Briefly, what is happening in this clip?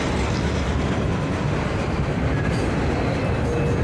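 Intermodal freight train cars rolling past: a steady rumble and clatter of steel wheels on the rails.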